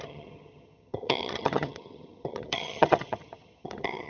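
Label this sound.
knocking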